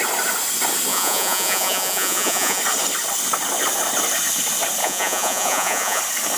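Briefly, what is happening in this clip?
Plasma cutter torch cutting steel over a water table: a loud, steady hiss.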